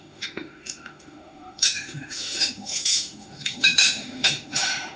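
Metal forks scraping and clinking on ceramic plates as the last of the noodles are scooped up. Light clicks at first, then a run of louder scrapes from about two seconds in.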